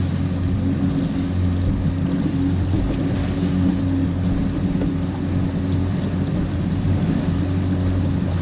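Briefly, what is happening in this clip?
Motorboat engine running steadily under way while trolling, over water rushing along the hull and wind on the microphone.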